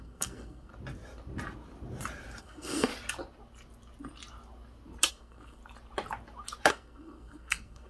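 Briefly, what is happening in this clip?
Close-up chewing of stir-fried pork cartilage.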